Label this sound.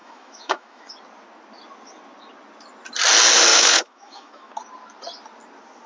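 electric ratchet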